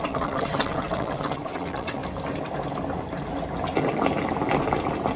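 Kerala-style chilli fish-curry gravy bubbling at a boil in a pot, with soft wet plops as pieces of fish are slipped in; the bubbling gets louder about three and a half seconds in.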